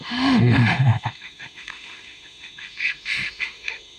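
A man's wordless, animal-like vocal sound: a pitched cry that bends up and down for about a second, followed by softer, breathy noises.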